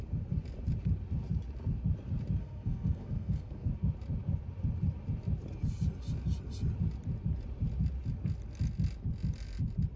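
Dense, uneven low thumping and rumbling, several thumps a second, from a Toyota Tacoma pickup working its way up an icy, snow-covered hill.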